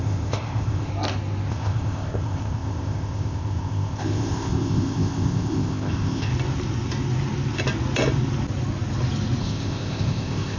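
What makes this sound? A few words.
frying food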